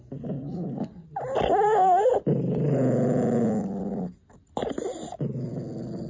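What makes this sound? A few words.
dog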